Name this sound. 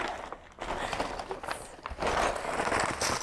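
wrapping paper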